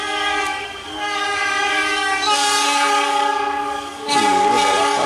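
Diesel locomotive's multi-tone air horn sounding in three long blasts, the later two the loudest.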